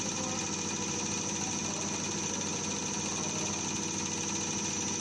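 CRS708D common rail diesel test bench running steadily, its drive motor turning the high-pressure pump while a common rail injector is tested. The running carries a constant high whine and does not change.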